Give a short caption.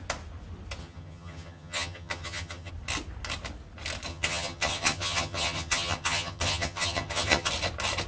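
Hand ratchet clicking in quick runs as a bolt on a vertical-door hinge bracket is turned, with a few short pauses between runs.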